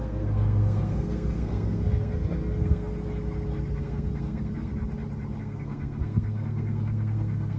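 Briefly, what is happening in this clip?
Dogs panting rapidly and steadily over a steady low hum.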